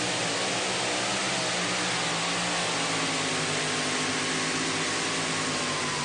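Supercharged engine of a two-wheel-drive pulling truck running flat out under load as it drags the weight sled down the dirt track, a steady, loud run with a strong hiss; its pitch sags slightly in the second half of the pull.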